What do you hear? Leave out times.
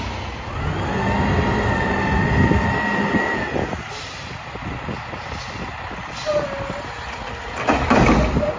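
Autocar WXLL garbage truck with a McNeilus front-loader body and Curotto Can arm at work: diesel engine running.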